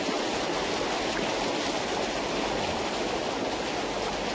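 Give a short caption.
Water pouring and splashing down over rocks from a spring or waterfall.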